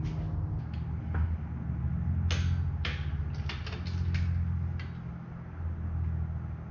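Metal hand tools clicking and knocking as a wrench is worked on a fastener of an aircraft engine cylinder, a few separate sharp clicks about halfway through, over a steady low hum.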